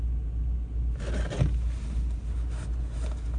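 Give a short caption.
Heavy diesel equipment running with a steady low rumble as a bulldozer crawls onto a lowboy trailer.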